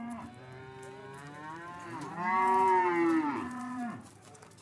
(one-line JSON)
{"title": "Voe & District Agricultural Show, Voe, Shetland Islands, UK - Cows at the Voe Show", "date": "2013-03-08 13:06:00", "description": "This is the sound of cattle (especially prize-winning bulls) in their pens at the Voe & District Agricultural Show in Shetland. All of the bulls you can hear are from the local area, and many of them have rosettes. I have a feeling - if my memory is right - that the noisiest of the bulls was actually a wee Shetland bull. The Shetland cattle are comparatively small in stature, but make up for this I reckon in noise. Recorded with Naiant X-X microphones and FOSTEX FR-2LE.", "latitude": "60.36", "longitude": "-1.26", "altitude": "77", "timezone": "Europe/London"}